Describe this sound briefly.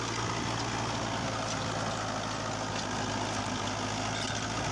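Mahindra 575 tractor's diesel engine running steadily under load, pulling a 7-foot Shaktiman rotavator through dry field soil. The tractor handles the 7-foot rotavator well without straining.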